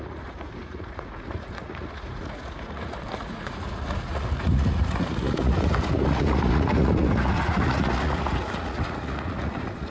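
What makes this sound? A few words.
tyres on gravel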